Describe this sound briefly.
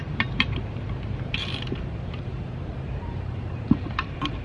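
Metal clinks and knocks of cast-iron boiler water-level control parts and hand tools being handled during reassembly: scattered sharp clinks.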